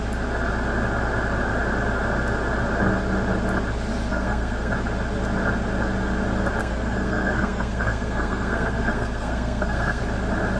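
Steady hiss of static from an SDRplay software-defined radio tuned to 3.650 MHz in the 80-metre amateur band, with no signal heard. The noise stops sharply above about 2 kHz, the width of the receiver's audio filter, and a low steady hum sits underneath.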